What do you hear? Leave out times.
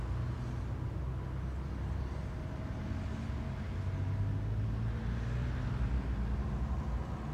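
Street traffic: diesel engines of double-decker buses and cars running past, a steady low rumble.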